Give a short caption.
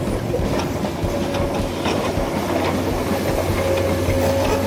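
Remote-control tracked excavator crawling along, a fast clatter of its track links over a steady mechanical drone.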